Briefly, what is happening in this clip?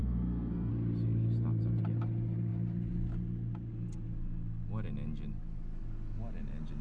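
Toyota Corona's 2.0-litre 3S-FE four-cylinder engine running with the car stationary, heard from the driver's seat.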